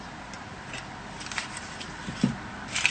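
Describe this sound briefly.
Kitchen handling noises: scattered knocks and clinks of a plate and objects set down on a countertop, with short bursts of rustling from the parchment paper under the cake.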